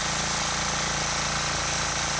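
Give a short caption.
Rotakt walk-behind rotary tiller's engine running steadily under load as its tines till the soil. It is a continuous, even engine drone.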